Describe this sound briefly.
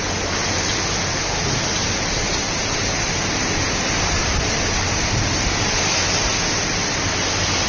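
Heavy monsoon rain falling, a steady dense hiss.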